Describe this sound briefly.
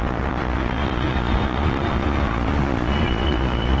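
WAP-4 electric locomotive hauling an express train on its approach.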